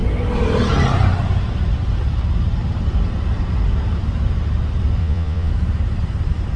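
Steady low rumble of a taxi's engine and tyres heard from inside the cabin, with a brief louder rush of noise about half a second in.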